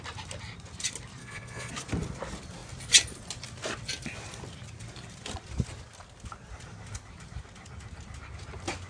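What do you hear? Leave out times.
Dog panting steadily.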